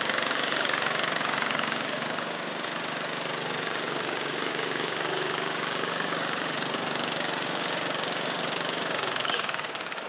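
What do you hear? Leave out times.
Engines idling steadily at a garden tractor pull: the lawn tractor sits hitched to the pulling sled, not yet under load.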